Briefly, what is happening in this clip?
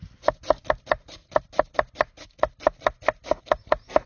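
Large broad-bladed knife cutting grilled chicken breast on a wooden cutting board.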